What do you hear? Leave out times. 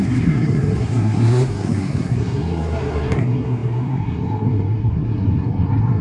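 Winged sprint car engine lapping a dirt oval, its note repeatedly rising and falling.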